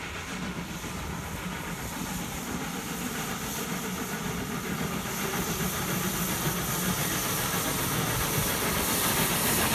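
Metre-gauge steam locomotive working hard up a steep grade with a train of coaches, its exhaust and steam hiss growing steadily louder as it draws near and passes, with the coaches rolling on the rails behind.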